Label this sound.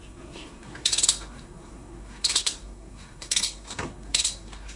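ratchet wrench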